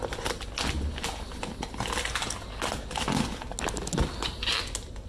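Clear plastic processing bags around whole dressed poultry crinkling as a hand handles them, in irregular bursts of crackles.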